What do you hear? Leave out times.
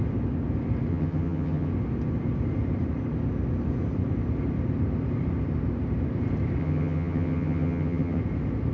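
A road vehicle driving at a steady speed: continuous tyre and road noise under a steady engine hum, with an occasional faint click.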